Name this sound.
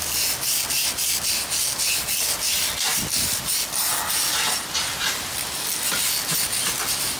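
scraping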